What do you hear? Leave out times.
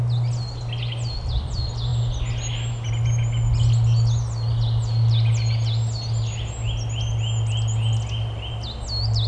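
Several songbirds singing and calling in a conifer forest, many overlapping short chirps and trills.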